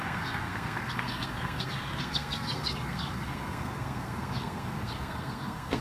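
Small birds chirping over the low, steady rumble of a distant engine that slowly fades; one sharp click near the end.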